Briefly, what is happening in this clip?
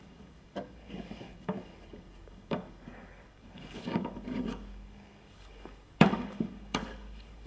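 Rear drum brake shoes and adjuster strut handled on a workbench: irregular metal clinks, knocks and short scrapes.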